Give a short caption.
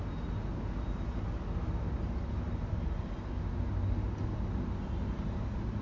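Steady low background rumble throughout.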